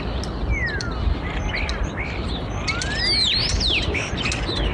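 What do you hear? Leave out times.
A flock of starlings calling from a tree: a busy chorus of whistles and chatter.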